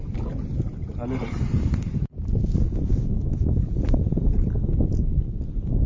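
Wind buffeting the microphone on an open boat, a steady low rumble with a few scattered clicks. The sound cuts out abruptly for an instant about two seconds in, then the same rumble resumes.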